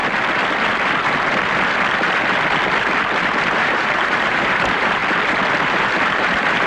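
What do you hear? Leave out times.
Large crowd applauding steadily, a dense, even clatter of many hands that holds at one level throughout.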